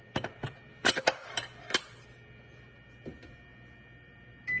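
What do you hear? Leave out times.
A few light clicks and knocks.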